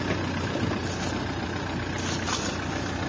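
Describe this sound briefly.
Fishing boat's engine running steadily underway, with a few brief rattles of crushed ice being scooped from a basket and tipped into a cooler.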